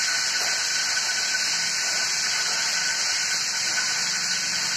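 A steady high hiss with a faint thin tone under it. Nothing else stands out.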